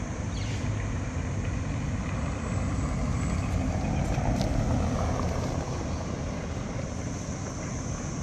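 Steady low rumble of outdoor background noise that grows louder around the middle and then eases off.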